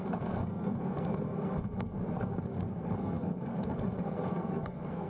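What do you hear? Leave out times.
Suzuki Carry mini truck driving with a front plow pushing snow, heard at its front wheel.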